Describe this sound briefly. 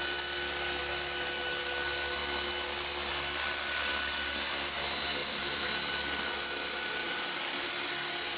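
Small radio-controlled model helicopter in flight: a steady, high-pitched whine of its motor and spinning rotor that wavers slightly in pitch as it moves about.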